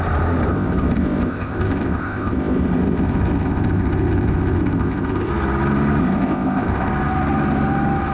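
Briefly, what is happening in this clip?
1986 Honda Odyssey buggy's engine running under load while driving on a dirt track, its pitch rising and falling again and again as the throttle is worked.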